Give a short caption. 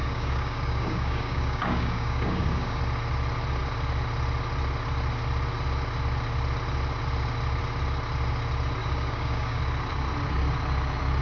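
Diesel engine of a Liebherr mobile crane running steadily with a low, even throb. A few faint knocks sound over it.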